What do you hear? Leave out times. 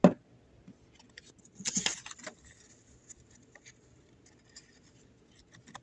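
Paper being cut with scissors.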